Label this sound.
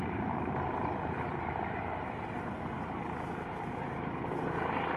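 helicopter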